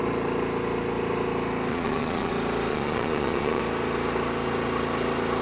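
DuroMax XP9000iH inverter generator's 459cc engine running steadily on pump gas under heavy, near-maximum electrical load, with a second heater just switched on to bring the draw to about 7,700 watts.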